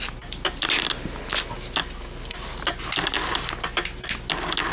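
Irregular light clicks and taps in quick succession, bunching into faster runs in the second half.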